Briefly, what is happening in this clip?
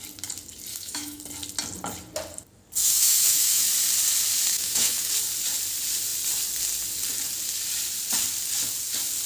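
Mustard seeds, curry leaves and spices frying in hot oil in a stainless steel pan, stirred and scraped with a wooden spatula in scattered clicks.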